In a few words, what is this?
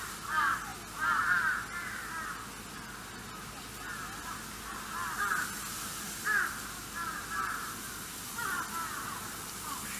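animal calls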